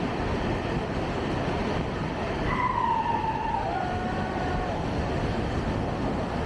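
Train running through a long tunnel: a loud, steady rumble throughout. About three seconds in, a drawn-out whine falls in pitch and fades out near five seconds.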